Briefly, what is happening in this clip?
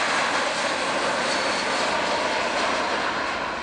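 Boeing 757-300 jet engines at take-off thrust during the take-off roll, with a steady whine in the noise.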